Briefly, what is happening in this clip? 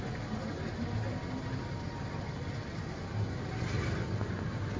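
A 1960s Cadillac's V8 running at a slow, steady low idle as the lowered car rolls off, with street noise around it.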